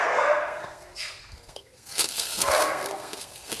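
Two loud, rough animal calls, each about a second long, the second starting about two seconds after the first.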